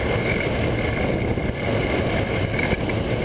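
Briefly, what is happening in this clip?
Small aircraft engine and propeller of a powered parachute running steadily, with wind rushing past the microphone.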